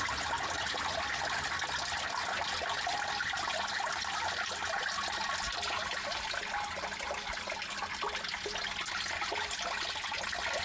Newington Road, Newcastle upon Tyne, UK - Storm drain and cars, Newington Road
Walking Festival of Sound
13 October 2019
Storm drain, cars, rain/water.
North East England, England, United Kingdom, 13 October 2019